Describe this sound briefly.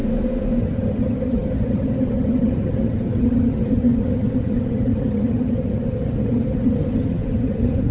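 Ambient drone score of two steady low held tones.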